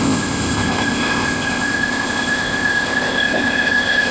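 Stainless steel sink rim pressed into the countertop cutout, giving a thin steady squeal from about one and a half seconds in until near the end, over a steady low hum.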